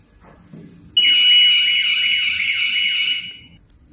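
Conveyor food metal detector's alarm sounding a high-pitched steady tone with a rapid warble, starting under one and a half seconds in and lasting about two and a half seconds: it has detected the 1.2 mm stainless steel test piece passing through with the sugar snacks.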